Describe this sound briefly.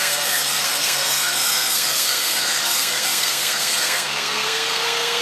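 Power grinder working the steel of a railroad-spike knife blade.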